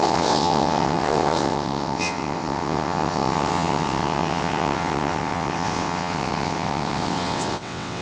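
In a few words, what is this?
tram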